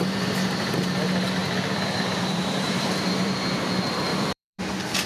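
Steady roadside street noise with traffic and a constant low hum, broken by a brief gap of silence about four and a half seconds in.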